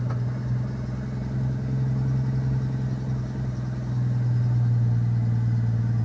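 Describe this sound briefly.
A road vehicle's engine running steadily under way, heard from on board as a constant low hum.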